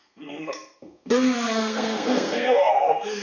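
A man's drawn-out, breathy vocal groan starting about one and a half seconds in, after a few short, faint breaths or small knocks: a reaction to the burning heat of the chilli sauce.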